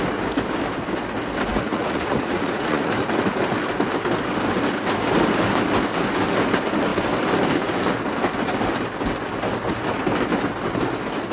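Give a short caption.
Steady hiss of rain falling.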